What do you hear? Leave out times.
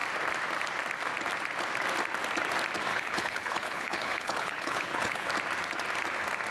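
Audience applause: a dense, steady patter of many people's hand claps.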